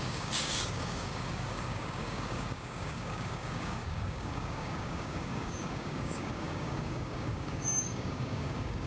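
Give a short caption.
Inside a NABI 40-SFW transit bus.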